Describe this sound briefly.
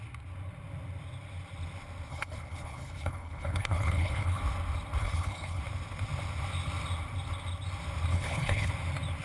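Dirt bike engine running under way across bare rock, picked up by a helmet-mounted camera.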